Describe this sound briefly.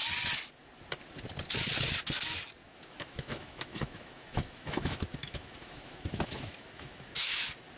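Cordless drill/driver spinning in several short bursts, backing screws out of a computer power supply's sheet-steel case, with clicks and rattles of the case, board and wires being handled between the bursts.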